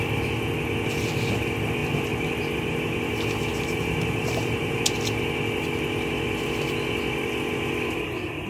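A motor or engine running steadily at an even pitch; it winds down with a falling pitch and stops near the end. A steady high buzz continues under it, and a faint click comes about five seconds in.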